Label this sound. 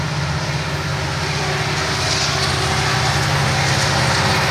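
diesel locomotive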